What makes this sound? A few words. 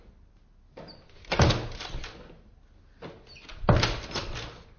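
door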